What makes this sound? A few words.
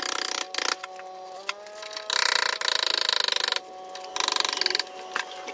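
power tool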